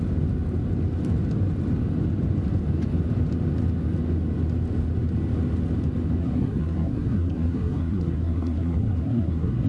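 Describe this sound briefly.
Jet airliner's engines running while it taxis, heard inside the cabin: a steady low rumble with a constant hum.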